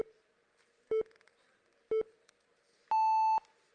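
Game-show countdown timer: three short beeps about a second apart, then one longer, higher beep marking that time is up on a word with no answer given.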